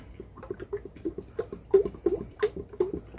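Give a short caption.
Heavy whipping cream glugging out of a quart carton as it pours into a stainless steel mixer bowl: a quick, uneven run of short gulps and splashes.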